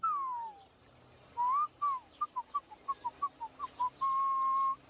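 A man whistling a bird-like call to pelicans. It opens with a rising then falling whistle, goes into a run of about ten short, quick notes, and ends on one long held note.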